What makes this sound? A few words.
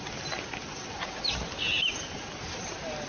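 bird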